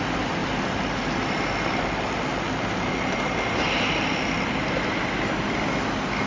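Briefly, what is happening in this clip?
Steady din of heavy construction machinery running on a large building site.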